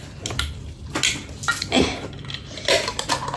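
Clicks and knocks of a peanut butter jar being opened by hand: the screw lid twisted off, then a metal spoon handled against the jar. A few scattered sharp clicks, the loudest about two and a half seconds in.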